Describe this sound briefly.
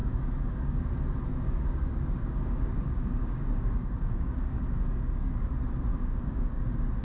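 1997 Honda Civic 1.4i's four-cylinder petrol engine heard from inside the cabin, droning at a steady cruise with road and tyre noise.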